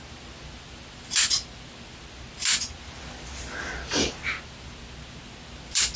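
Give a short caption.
Grooming scissors snipping hair on a Yorkshire Terrier puppy's front leg and paw.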